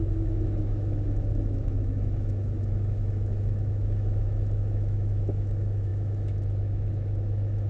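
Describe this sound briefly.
The Cirrus SR22's six-cylinder piston engine and propeller run at low power after landing, heard from inside the cabin as a steady low drone.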